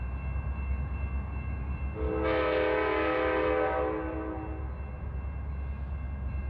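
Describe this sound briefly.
Locomotive air horn sounding the grade-crossing signal, long, long, short, long, as a multi-note chord.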